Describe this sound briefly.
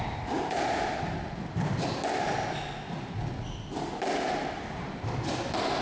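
Squash rally.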